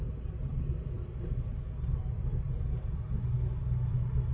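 Car driving at highway speed, heard from inside the cabin: a steady low rumble of engine and road noise.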